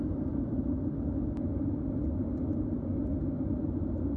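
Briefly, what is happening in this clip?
Steady in-flight cabin rumble of an Airbus A380, the drone of engines and rushing air heard through the cabin wall, while one engine runs with its fan and inlet cowling torn away.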